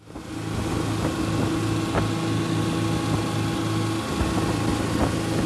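An engine running at a steady speed, fading in just after the start.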